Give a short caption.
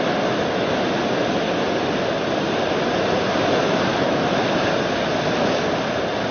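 Ocean surf.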